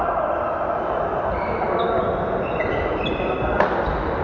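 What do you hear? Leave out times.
Badminton play in a reverberant hall: irregular racket strikes on shuttlecocks, short squeaks of court shoes on the wooden floor, and players' voices.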